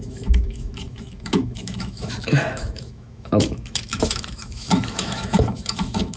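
Plastic Transformers action figure being handled and posed: its plastic parts click and knock against each other irregularly, about once a second.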